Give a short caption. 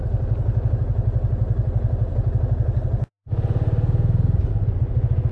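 Yamaha FZS25 motorcycle's single-cylinder engine running steadily, at a stop in traffic and under way.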